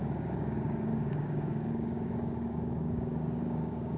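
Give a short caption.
John Deere D120 riding lawn mower running steadily as it mows grass.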